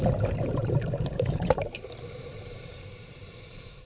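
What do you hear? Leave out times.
Scuba diver breathing through a regulator underwater.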